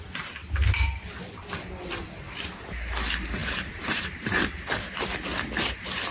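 A sharp knock about half a second in, then a steady run of quick, light clicks and taps.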